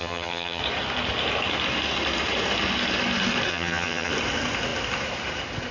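OO gauge model train running past: a Tri-ang Class 37 diesel on Lima Deltic running gear hauling bogie iron ore wagons, its motor humming while the wheels clatter and tick over the rail joints. It gets louder as it passes and fades near the end.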